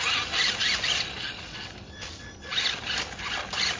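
Electric motor and gear drivetrain of a 1/18-scale Traxxas LaTrax Rally RC car whining in several short bursts that rise and fall in pitch as the throttle is worked.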